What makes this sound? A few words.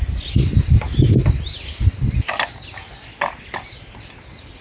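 pipe fittings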